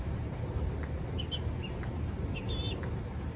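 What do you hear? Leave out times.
Young chickens, a few weeks old, peeping and softly clucking in short, high calls scattered throughout, over a steady low hum.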